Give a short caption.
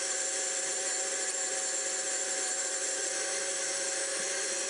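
John Deere 9500 combine harvester running steadily, with a constant mechanical whine and hiss.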